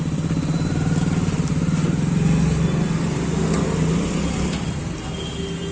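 Steady low rumble of a motor vehicle's engine idling, with a fine rapid pulsing.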